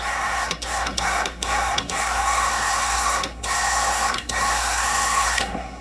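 NEOECO cordless mini airbrush compressor running in bursts as the airbrush trigger is pressed and released: a steady motor whine with air hissing through the airbrush. There are four short bursts, each rising in pitch as the motor spins up, then three longer ones.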